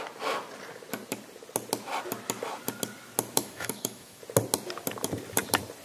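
A short rubbing at first, then many quick, irregular plastic clicks, several a second, from a hairbrush-shaped computer mouse being clicked.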